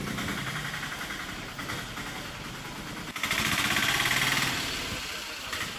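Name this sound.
traffic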